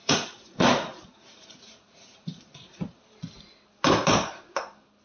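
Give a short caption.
Metal potato masher knocking and scraping against a stainless steel bowl while mashing boiled potatoes.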